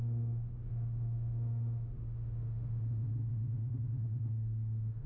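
Inside the cabin of a Volkswagen Golf driving flat out at around 200 km/h: a steady low engine and road drone.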